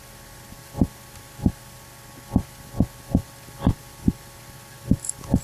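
Stylus tapping on a tablet screen while handwriting: about ten soft, short taps at uneven intervals as each stroke of the letters touches down.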